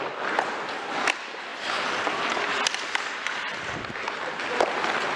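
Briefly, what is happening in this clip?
Ice hockey play: skate blades scraping on the ice under a steady hiss, with about half a dozen sharp clacks of sticks and puck striking.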